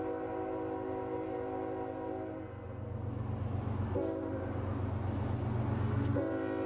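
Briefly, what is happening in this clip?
CSX diesel freight locomotive's multi-chime air horn sounding a long blast, a short blast and another long blast, the long-short-long ending of the grade-crossing signal, over the low rumble of the approaching GE diesel.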